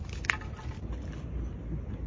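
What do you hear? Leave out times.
Steady low outdoor rumble.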